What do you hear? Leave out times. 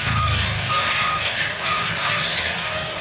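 Tracked forestry mulcher running under load.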